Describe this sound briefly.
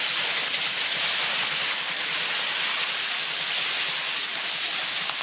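Water rushing onto a mill's wooden water wheel, a steady bright hiss.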